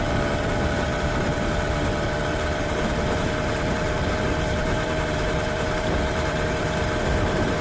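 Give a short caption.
Motorized bicycle's small engine running steadily at cruising speed.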